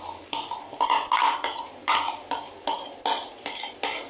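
A plastic bowl being scraped and knocked against the rim of a non-stick pan as coarsely ground boiled peas are emptied into the masala: about ten irregular knocks and scrapes.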